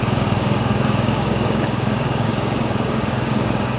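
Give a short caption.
A small engine running steadily with a low hum, under an even rushing hiss of churning river water.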